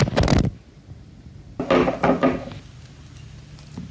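Handling knocks and rustling from shrink-wrapped DVD cases being moved about, in two short bursts: one at the start and one about two seconds in, with a light knock near the end.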